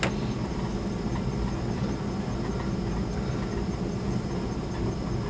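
A single click of a button being pressed on a Dell laptop, then a steady low hum and hiss of background noise.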